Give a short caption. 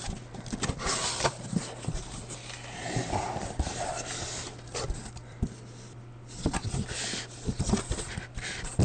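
A cardboard shipping case being opened and handled by hand: flaps scraping and crackling, with frequent sharp knocks and rustles of the cardboard boxes inside. A steady low hum runs underneath.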